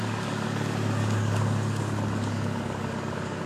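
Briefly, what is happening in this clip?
A vehicle engine running at idle close by.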